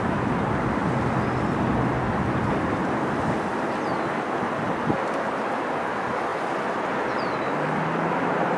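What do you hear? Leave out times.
Steady, even outdoor rushing noise of distant engines and traffic, with a few short, faint bird chirps scattered through it.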